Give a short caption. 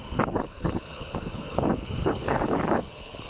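Hand-made live-steam single-cylinder model speed boat running under way across the water, with irregular gusts of wind buffeting the microphone.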